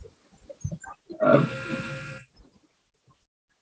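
A person's drawn-out, hesitant "uhh" over a video call, starting about one and a half seconds in and lasting about a second, with a few faint ticks before it and otherwise near silence.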